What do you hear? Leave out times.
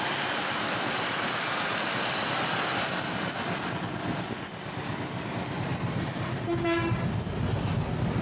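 Heavy loaded lorry's diesel engine running as it climbs a hill road.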